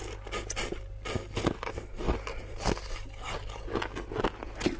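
Hard ice crunched between the teeth close to the microphone: sharp cracking bites, about two a second, as a mouthful of ice is chewed.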